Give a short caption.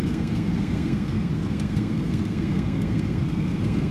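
Steady cabin noise inside a Boeing 737-800 on approach: a constant low rumble from its CFM56 engines and the airflow over the fuselage, unchanging throughout.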